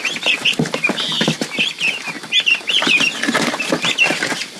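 A crowded brood of four-week-old guinea fowl keets in a wire brooder cage, chirping in many short high calls, with a few sharp taps and scuffles among them.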